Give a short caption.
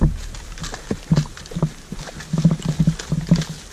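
Footsteps and gear clatter as a soldier runs and crawls through an obstacle course.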